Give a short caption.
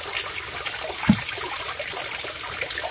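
Water running and trickling steadily.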